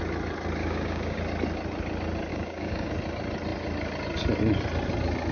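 BMW 218d's four-cylinder diesel engine idling with a steady low hum.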